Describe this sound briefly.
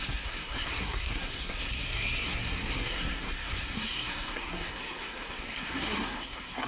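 Vitus Mythique 29 mountain bike ridden along a dirt singletrack trail: steady tyre rumble with wind buffeting the microphone, and sharp knocks and rattles from the bike over bumps.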